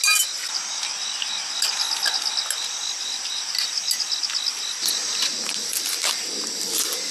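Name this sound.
gas stove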